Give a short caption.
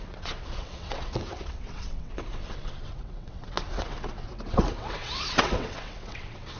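Hand-sewing a kayak's fabric skin over its frame: thread drawn through the fabric with short swishes, the fabric rustling, and scattered sharp knocks as the frame and tools are handled.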